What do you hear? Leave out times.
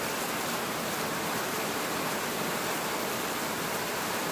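Heavy rain falling steadily on leafy ground plants and bare soil, a continuous even hiss with no breaks.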